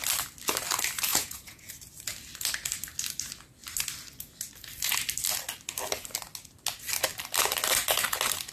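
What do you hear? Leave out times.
Candy wrappers crinkling in the hands. First come short, scattered rustles from a KitKat Duo bar's wrapper, with a brief quiet gap.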